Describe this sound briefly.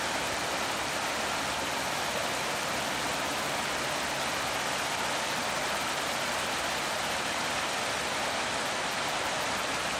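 Shallow river water rushing over rocks, a steady hiss.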